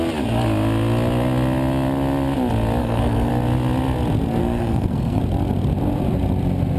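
Dirt bike engine under hard throttle. The revs dip briefly and climb back, hold high, drop sharply about two and a half seconds in, then rise and fall with the throttle.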